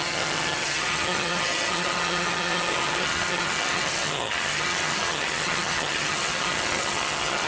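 Small model airplane engine running at high speed on a test stand, its propeller spinning. About halfway through the note drops sharply for a moment and climbs straight back, after which the pitch wavers slightly.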